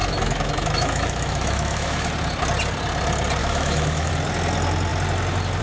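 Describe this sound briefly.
Zetor tractor's diesel engine running as the tractor drives off, heard from inside the cab.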